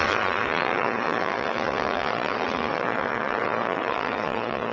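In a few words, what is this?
table saw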